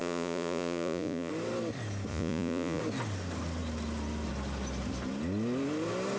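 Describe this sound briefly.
Can-Am Maverick X RC Turbo RR side-by-side's turbocharged three-cylinder engine driven hard off-road, the revs rising and falling again and again as the throttle is worked.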